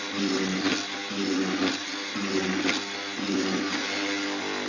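Hollow-chisel mortising machine running and plunging its chisel into a wooden chair part, the motor's note and loudness rising and falling with each stroke.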